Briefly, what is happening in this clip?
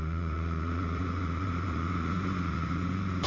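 Light single-engine aircraft's piston engine and propeller droning steadily in flight.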